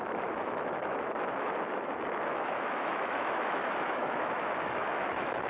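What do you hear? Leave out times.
Steady, loud rush of airflow buffeting the microphone of a camera mounted on a hang glider in flight.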